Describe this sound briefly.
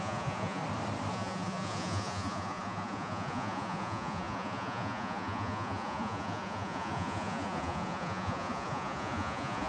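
Steady road traffic on a city boulevard.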